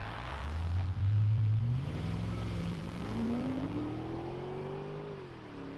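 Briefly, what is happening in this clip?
V8-powered Volvo S80 saloon accelerating away.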